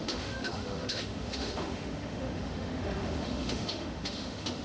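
Metal spatula scraping and tossing fried rice with prawns around a wok in quick, irregular strokes, over a steady sizzle of frying, with a short lull in the strokes in the middle.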